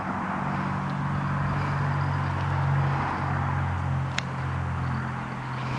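Low, steady engine drone that swells to its loudest about halfway through and then eases off.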